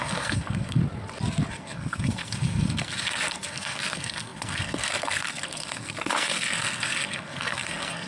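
Hands squishing wet, gritty sand-cement sludge and crumbling a dry chunk of it into a tub of water: irregular sloshing and splashing, with sharp little crackles and clicks as the grit breaks up.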